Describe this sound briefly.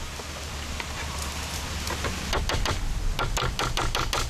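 Hand woodworking on sawn pine boards: several runs of rapid, even, short strokes or knocks on the wood, each starting and stopping abruptly.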